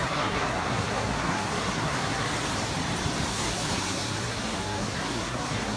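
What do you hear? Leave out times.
Steady outdoor background noise, an even low rumble and hiss with no thunder.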